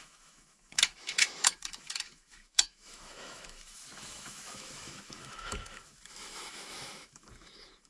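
Handling noise inside a car cabin as a scoped PCP air rifle is readied at the open side window: a quick series of sharp clicks and knocks, then rustling with a dull thump.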